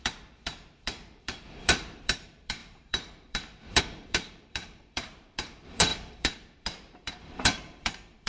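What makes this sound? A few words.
power hammer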